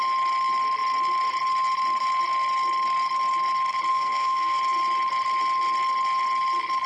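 Emergency weather alert warning tone for a tornado warning: one steady, loud, high-pitched tone, the single 1050 Hz warning alarm tone used by NOAA Weather Radio, held unbroken.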